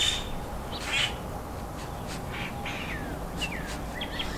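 Backyard birds calling faintly: a few short, scratchy calls and sliding down-slurred notes, with a rapid series of repeated chirps starting again near the end.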